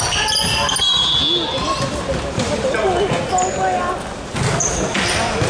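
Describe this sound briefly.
Basketball bouncing on a wooden court, with players calling out to each other, echoing in a large indoor sports hall.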